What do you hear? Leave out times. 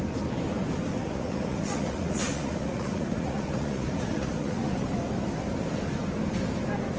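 Steady low rumble of a loaded shopping cart rolling across a store floor.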